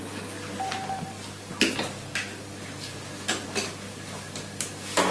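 Light clicks and taps of a feeding spoon and small bowl against a baby walker's plastic toy tray, a handful at irregular times over a low steady hum.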